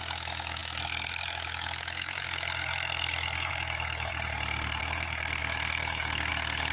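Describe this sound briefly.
Diesel farm tractor working a field with a trailed disc harrow, its engine running steadily under load.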